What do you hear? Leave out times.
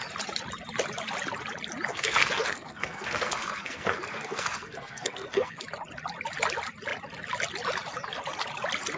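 Small lake waves lapping and splashing, a continuous irregular bubbling wash of water.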